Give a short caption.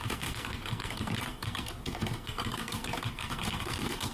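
Fast touch typing on a Cherry G80-11900 mechanical keyboard with vintage Cherry MX Black linear switches and GMK keycaps: a dense, continuous clatter of keystrokes, broken by a few brief pauses.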